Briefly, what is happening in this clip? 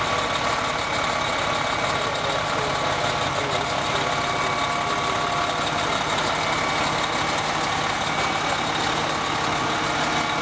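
Pierce fire engine's diesel engine idling steadily, with a thin steady whine running over the engine noise.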